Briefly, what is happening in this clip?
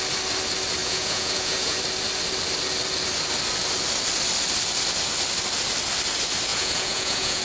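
Lego Technic electric motors and plastic gear trains whirring steadily with a fine ratchety clatter as they tilt the incline platform.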